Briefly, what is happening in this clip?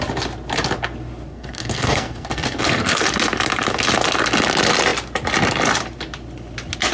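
Plastic bag of shredded cheese crinkling and rustling as it is handled and opened. It comes in irregular bursts with short pauses between them.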